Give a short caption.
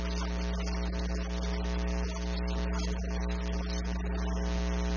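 Steady electrical mains hum on the recording: a low buzz made of a stack of steady tones.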